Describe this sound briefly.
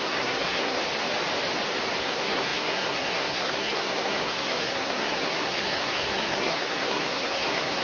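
Artificial waterfall: water pouring down in a steady, unbroken rush.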